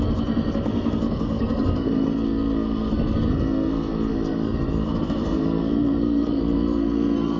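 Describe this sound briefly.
KTM 300 two-stroke enduro dirt bike engine under way on a dirt road, its note climbing in pitch and breaking off sharply a few times as the rider shifts up through the gears and gathers speed.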